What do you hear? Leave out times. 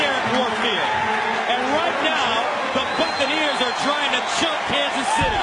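Football stadium crowd noise: a steady din with many voices shouting and calling over one another.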